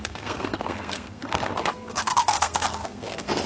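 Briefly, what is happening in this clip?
People biting and chewing Monster Munch pickled onion corn snacks: a run of irregular crisp crunches.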